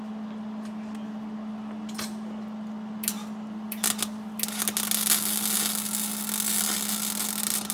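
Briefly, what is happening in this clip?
Electric arc welding on a steel transplanter frame.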